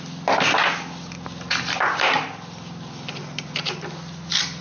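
Metal clicks and scrapes of pliers and a screwdriver prying a stubborn circlip out of a propshaft universal-joint yoke clamped in a vise. The sharpest clicks come about half a second in and around two seconds in, with a smaller one near the end, over a steady low hum.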